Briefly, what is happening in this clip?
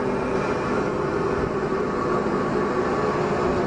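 Yulong MXJ218 sawdust making machine running, driven by its 110 kW electric motor: a loud, steady mechanical drone with a steady hum-like tone and a low rumble underneath.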